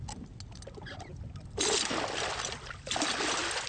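A musky thrashing in a landing net at the water's surface, making two loud bursts of splashing: the first about two seconds in, the second a second later. Small clicks come before them.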